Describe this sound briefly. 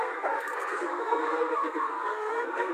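A large flock of chickens, mostly Black Australorps, clucking and calling all at once in a dense, continuous chorus.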